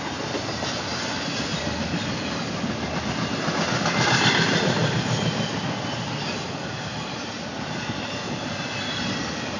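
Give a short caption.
Intermodal freight cars loaded with double-stacked containers and trailers rolling past close by: a steady rumble of steel wheels on rail with clickety-clack over the rail joints, and now and then a short high wheel squeal.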